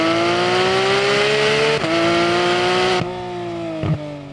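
Car engine sound accelerating, its pitch climbing and then dropping suddenly twice, about two and three seconds in, like gear changes. After the second drop it goes on quieter and steadier.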